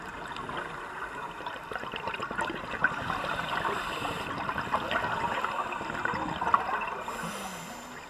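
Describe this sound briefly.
Scuba breathing heard underwater: exhaled regulator bubbles gurgling and crackling, swelling and fading with each breath.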